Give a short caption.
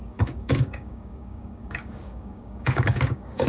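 Typing on a computer keyboard.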